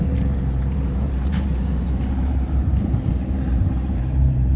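Wind buffeting the microphone outdoors, a steady low rumble.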